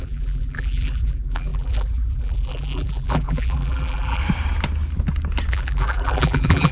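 Clicks, knocks and scraping as hands work the metal clamp and tilt bracket of a Mariner four-stroke outboard motor, over a steady low rumble. The handling noise is busiest about halfway through and again near the end.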